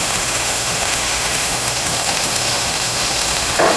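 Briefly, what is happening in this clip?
Sliced smoked picnic ham frying in a hot, spray-greased nonstick pan, sizzling steadily.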